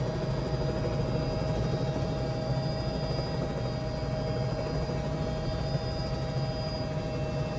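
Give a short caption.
Helicopter engine and rotor running, heard from inside the cockpit: a steady, dense rumble with a steady high whine over it.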